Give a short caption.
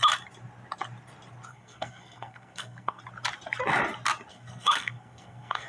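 Light, scattered clicks and taps from fingers handling the wire linkages, movement and wooden case of a small cuckoo clock, with a soft breath or mouth noise now and then.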